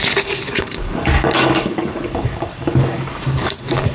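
Plastic toy action figures knocking and clattering against a wooden tabletop as they are handled, with two knocks close together about one and a half seconds in and a sharp click near the end.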